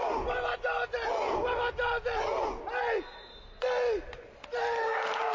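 A football team's players shouting together during pregame warm-up: a run of short group shouts in a call-and-response rhythm, a brief lull around the middle, then one long group yell held near the end.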